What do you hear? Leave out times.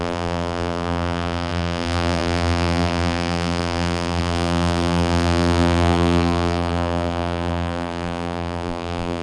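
Sea surf breaking and washing up a pebble beach.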